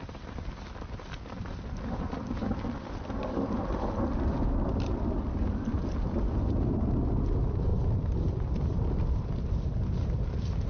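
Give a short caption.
Steady rain falling on puddles and wet ground.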